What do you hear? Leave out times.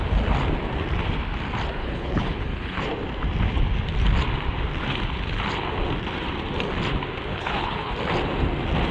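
Wind noise buffeting the camera microphone over the steady rolling rumble of FR325 inline skate wheels on asphalt.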